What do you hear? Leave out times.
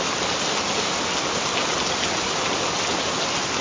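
Steady, fairly faint rain falling, an even hiss of raindrops with no thunder.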